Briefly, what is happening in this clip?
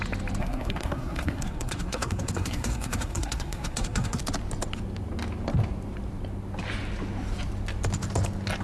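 Typing on a computer keyboard.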